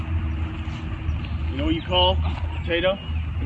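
Short, unclear voice sounds about one and a half and two and a half seconds in, over a steady low rumble.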